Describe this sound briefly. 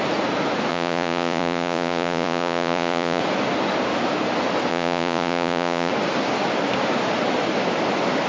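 Steady, even hiss of sea waves washing on the beach.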